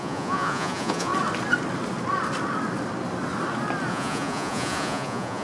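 Steady outdoor background noise, like light wind on the microphone, with faint short chirping calls recurring about once a second and a light click just before one and a half seconds in.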